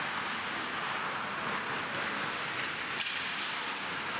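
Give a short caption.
Ice hockey play heard from rinkside: skate blades scraping across the ice in a steady hiss.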